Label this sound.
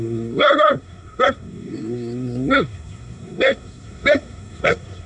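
animal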